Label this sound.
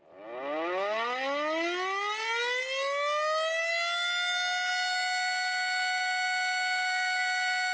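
siren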